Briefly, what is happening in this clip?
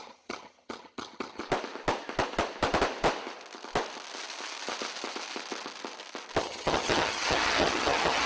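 A 132-shot 500-gram consumer fireworks cake firing.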